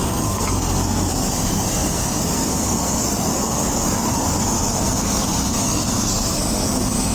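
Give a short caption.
Car traffic passing along a street, a steady wash of engine and tyre noise.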